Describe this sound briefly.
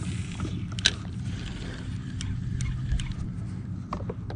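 Bow-mounted electric trolling motor running with a steady low hum.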